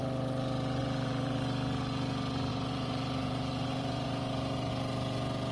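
Ford pickup truck's engine running at steady high revs under heavy load as it drags a weight-transfer sled in a truck pull.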